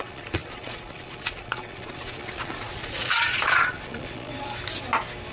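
A cardboard box being opened by hand: a few light knocks and taps on the cardboard, and a louder rustle of the box flaps a little after halfway.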